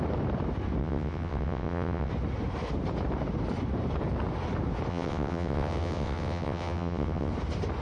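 Wind buffeting a phone's microphone held out of a moving passenger train, over the steady low rumble of the coach running on the track, with a few faint clicks.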